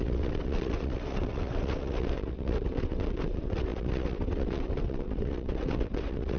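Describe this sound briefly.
Steady, loud wind rush on the microphone from riding a Honda ADV 150 scooter at road speed, with the scooter's running noise underneath.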